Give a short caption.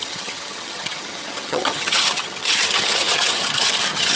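Brown paper packing crinkling and rustling as a new Briggs & Stratton stator is unwrapped by hand, with a few sharp handling clicks.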